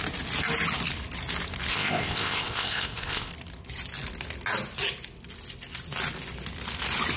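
Blue protective plastic film being peeled off a stainless steel microwave casing and bunched up in the hand: irregular crinkling and tearing rustles.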